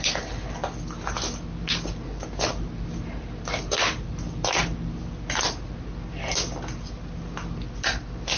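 Pink slime being kneaded, squeezed and stretched by hand, giving irregular wet clicks and pops as it presses and pulls apart, the loudest about four seconds in.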